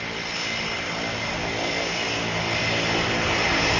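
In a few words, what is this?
aircraft engine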